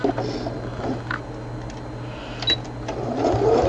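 Electric sewing machine running slowly as it stitches a seam through layered fabric scraps: a steady low hum with a few light clicks, picking up speed near the end.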